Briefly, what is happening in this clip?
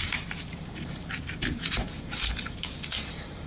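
Painter's masking tape being pressed down and handled on a cast-iron carburetor base: faint scattered rustles, taps and small scrapes.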